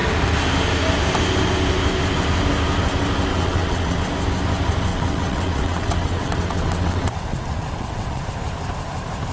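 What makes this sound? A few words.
railbus engine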